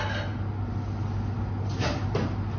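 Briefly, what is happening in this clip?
Newspaper rustling and crinkling in bursts as papier-mâché strips are pressed onto a volcano form.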